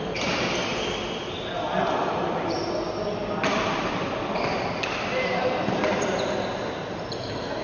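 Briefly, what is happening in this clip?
Badminton play on a sports-hall court: sharp racket-on-shuttlecock hits, footfalls and short shoe squeaks on the court floor, with voices in the background, echoing in the large hall.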